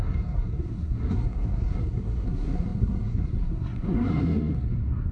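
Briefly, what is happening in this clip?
Strong wind buffeting the microphone as a windsurf board planes through choppy water, with water rushing and slapping along the hull.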